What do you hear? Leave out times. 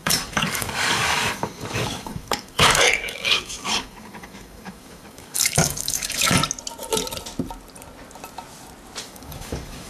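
A tin can of pineapple slices being opened and handled, with sharp metal clicks and knocks.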